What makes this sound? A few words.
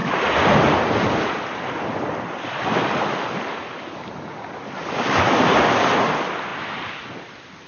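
sea waves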